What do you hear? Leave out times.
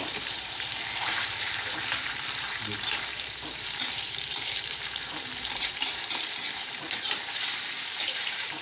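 Cubes of tofu frying in hot oil in a pan.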